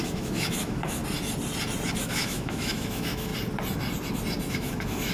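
Chalk writing on a chalkboard: faint scratching strokes with a few short taps as the chalk meets the board.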